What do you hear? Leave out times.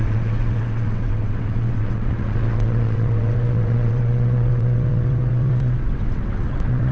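Car engines running at low revs, heard from inside a car: a steady drone whose pitch shifts a few times as cars pull out and drive past.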